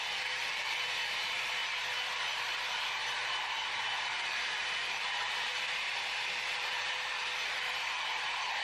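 Jinri Style 2 Go hot air styling brush running steadily on short hair: a constant rush of blown air with a thin, steady whine from its fan motor.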